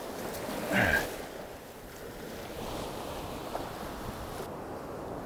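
Gulf surf washing in over the sand, with wind buffeting the microphone. A short louder sound stands out about a second in.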